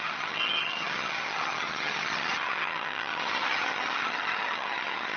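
Road traffic in a congested jam: a steady noise of idling and crawling cars, auto-rickshaws and motorcycles, with a short horn toot about half a second in and another near the end.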